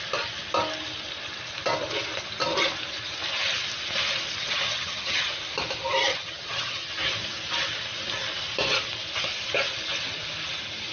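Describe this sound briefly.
Crumbled garlic longganisa sizzling in a metal wok as it renders its fat, while a metal spatula stirs and scrapes, clicking against the pan.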